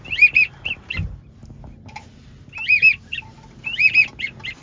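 Whistled pintail calls: a rolling two-note 'preep-preep' followed by shorter peeps, repeated in three bursts.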